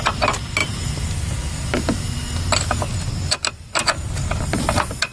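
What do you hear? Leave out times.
A 1/2-inch open-end wrench on the brake line fittings of a master cylinder, giving irregular sharp metal clicks and taps as the fittings are worked loose, over a steady low hum.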